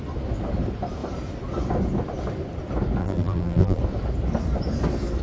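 Boardwalk tram heard from on board while it rolls along the wooden boardwalk: a steady low rumble with frequent small rattles and clacks.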